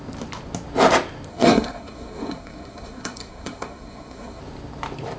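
Thin pry tool scraping against a smartphone's casing, then one sharp click about one and a half seconds in, followed by faint scattered small ticks as the prying goes on.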